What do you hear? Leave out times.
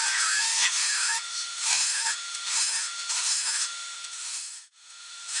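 Wood lathe starting up.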